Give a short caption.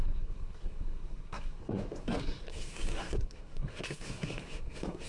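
Footsteps and irregular knocks, clicks and rustles of plastic hanging-basket pots and their hangers being handled, over a steady low hum.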